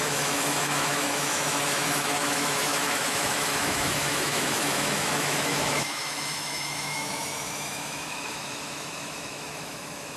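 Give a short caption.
Jet aircraft engines running on a carrier flight deck.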